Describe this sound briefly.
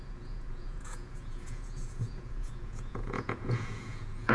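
Carving knife slicing and paring a basswood block by hand: faint crisp cuts and scrapes.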